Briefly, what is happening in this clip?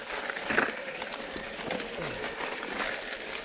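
Mountain bike tyres rolling and crunching slowly up a loose dirt climb, with scattered clicks and ticks of grit and drivetrain and a faint, slightly wavering whine underneath.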